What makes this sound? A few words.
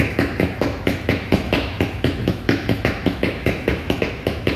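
footsteps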